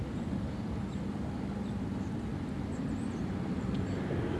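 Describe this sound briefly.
Lamborghini Gallardo Spyder's V10 engine idling: a steady low drone.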